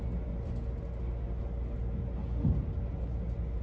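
Low, steady rumble of a passenger train carriage rolling slowly out of a station, under a steady hum. A single thump sounds about two and a half seconds in.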